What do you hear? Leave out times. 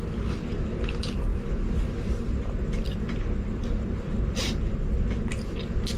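Close-miked chewing of a mouthful of fried chicken and fries, with a few sharp crisp clicks scattered through it over a steady low hum.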